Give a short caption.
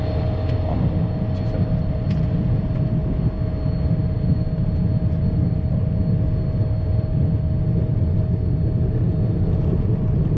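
Phenom 100 twin-jet cockpit noise on the takeoff roll: a loud, steady low rumble from the engines and runway.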